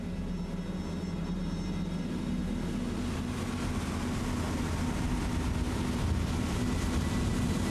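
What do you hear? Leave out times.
Passenger boat's engines running at speed.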